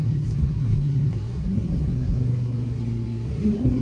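Dodge Charger SRT 392's 6.4-litre HEMI V8, heard from inside the cabin as the car slows and downshifts: the engine note changes pitch partway through, and a quick rising rev blip near the end marks a downshift.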